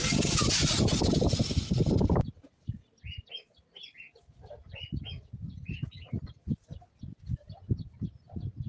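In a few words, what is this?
angle grinder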